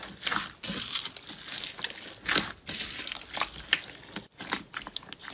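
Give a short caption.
Slime worked by hand in three short takes. First, slime squeezed through a bowl of small beads makes a dense, crisp crackle of many sharp clicks.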